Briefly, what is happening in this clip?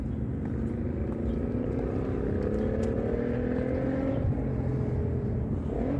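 A motor vehicle drives past, its engine note slowly rising in pitch as it accelerates.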